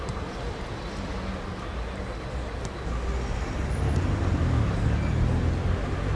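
Low, steady rumble of road traffic that grows louder about halfway through, as if a vehicle is passing close by. A few faint sharp knocks, like footballs being kicked, come near the start and about two and a half seconds in.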